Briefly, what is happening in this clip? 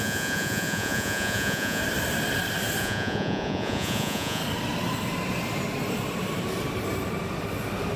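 Metro train running along an underground platform.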